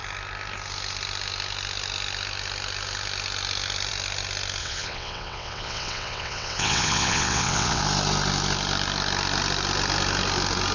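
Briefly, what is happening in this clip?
Diesel farm tractor engine running steadily under load while pulling a disc harrow through dry soil. It grows slowly louder.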